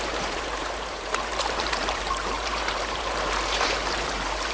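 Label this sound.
water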